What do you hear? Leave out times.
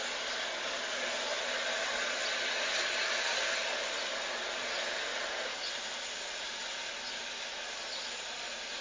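Steam locomotive hissing steadily, with a handful of heavy exhaust chuffs that come closer and closer together as it starts to pull away.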